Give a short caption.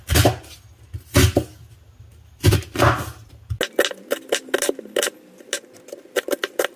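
Chef's knife chopping onion on a plastic cutting board.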